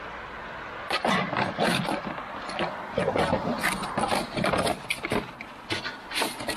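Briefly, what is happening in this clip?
Cardboard pizza box being pushed and crumpled into the slot of a paper-and-cardboard recycling bin.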